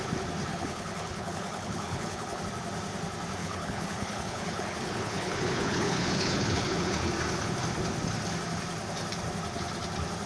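A steady mechanical rumble, like an engine or machine running, with a few light clicks near the end.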